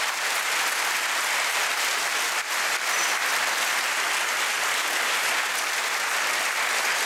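A large crowd applauding steadily, cut off abruptly near the end.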